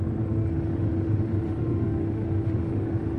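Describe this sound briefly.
Cockpit noise of a Cessna Citation business jet rolling out on the runway after landing: a steady hum over a low rumble.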